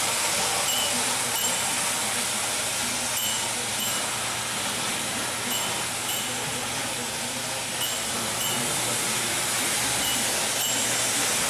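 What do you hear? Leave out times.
Unique Art clockwork tinplate toy steam train running on its track: a steady whirring rattle from the wound spring motor and the wheels on the tin rails.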